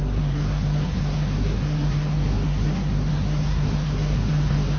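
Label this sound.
tape hiss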